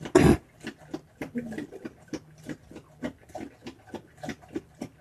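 A dog feeding from a stainless steel bowl, its mouth making a quick, even run of short sounds, about four a second.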